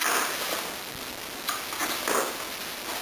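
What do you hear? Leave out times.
Pages of a book being handled and turned: irregular light clicks and short paper rustles.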